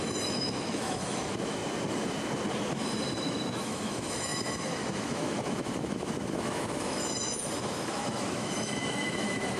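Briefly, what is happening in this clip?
Southeastern Class 376 Electrostar electric multiple unit running slowly along the platform as it brakes to a stop: a steady rumble of wheels on rail, with high squeals and whines that come and go many times.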